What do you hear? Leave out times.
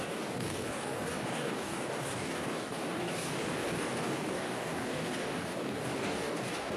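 A barrage of festival firecrackers.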